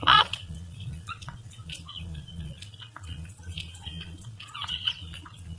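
Newborn Pinscher puppies crying: one short, sharp squeal about half a second in and a fainter whimper near the end, with small wet smacking sounds of suckling and licking between.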